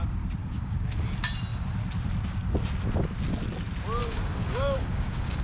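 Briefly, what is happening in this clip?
Steady low rumble of wind on the microphone in an open field, with faint distant voices in the first part and occasional light clicks.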